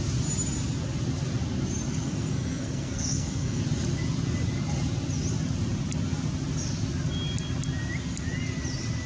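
Steady low rumble of background noise, with a few faint short high chirps and a couple of sharp clicks after the middle.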